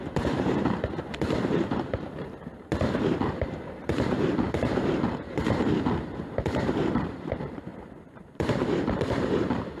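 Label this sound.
fireworks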